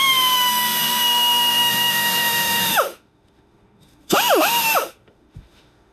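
Power tool spinning a wire brush inside an old Homelite chainsaw's aluminium crankcase to scrub off corrosion scale: the motor whines up to speed, runs steadily for about three seconds and winds down. About a second later it is run again briefly, its pitch dipping and picking back up before it stops.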